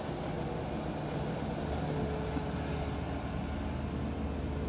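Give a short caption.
Bobcat skid-steer loader's diesel engine running steadily under load as it digs, lifts its bucket and drives.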